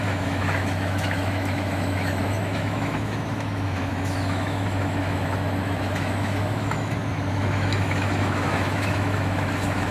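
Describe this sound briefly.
High-reach demolition excavator running steadily with a deep engine hum and a high, wavering whine, as its crusher jaws break up concrete.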